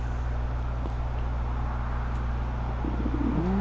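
Steady low electrical hum with hiss on the recording. About three seconds in comes a brief low sound that rises and then falls, like a coo.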